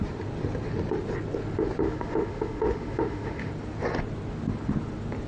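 Light, irregular clicks and soft rustles of a plastic headset being handled as its foam ear pad and earpiece are pulled out.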